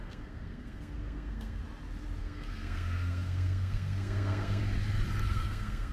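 A car passing close by, its engine hum building over a few seconds, then dropping away near the end.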